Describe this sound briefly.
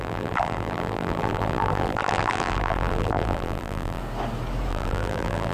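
Wheel loader engine running steadily under a snowplow.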